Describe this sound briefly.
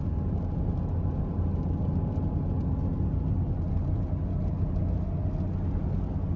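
Road noise inside a moving truck's cabin: a steady low rumble of engine and tyres on a wet road.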